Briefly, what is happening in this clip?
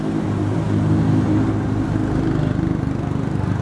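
Street traffic: a vehicle passing.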